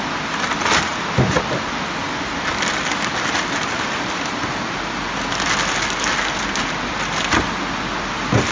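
Plastic resealable bag rustling and crinkling as pieces of lamb are put into it and handled, with a few sharp clicks or knocks scattered through.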